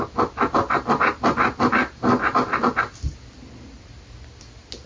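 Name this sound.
scratch-off ticket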